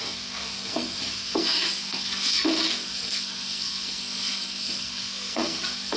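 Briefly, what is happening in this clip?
Long, thin wooden rolling pin working flatbread dough on a wooden board: irregular rolling and rubbing with scattered wooden knocks.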